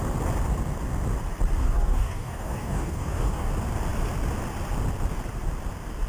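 Wind buffeting the microphone over the rush of water along the hull of a Moody 42 sailing yacht under way downwind, in gusts that peak about two seconds in.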